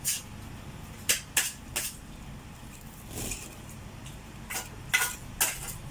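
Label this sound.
budgerigar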